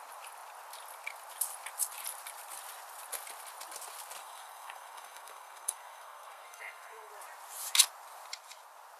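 Hoofbeats of a horse cantering on a dirt trail, heard as scattered short thuds, with one louder thud about three-quarters of the way through.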